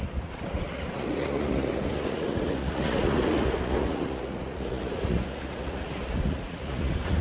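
Sea surf washing over shoreline rocks, swelling to a louder wash about two and a half to three and a half seconds in, with wind buffeting the microphone.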